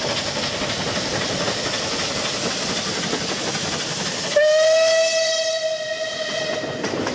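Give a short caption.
Steam locomotive hauling a train of coaches, approaching and growing steadily louder.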